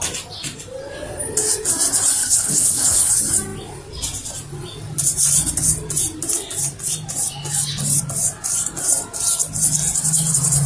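Paintbrush scrubbing thick green paint onto paper in quick short strokes: a faint, scratchy brushing at about four strokes a second, starting about one and a half seconds in, with a short pause a little before the middle.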